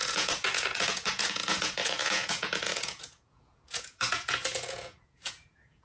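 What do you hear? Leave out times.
LEGO Technic blowback pistol mechanism cycling on full auto and ejecting plastic shells.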